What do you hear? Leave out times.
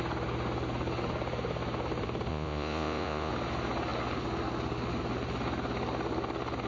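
Steady drone of an aircraft's engine heard from on board, a constant low hum under an even rushing noise with no change in pitch or level.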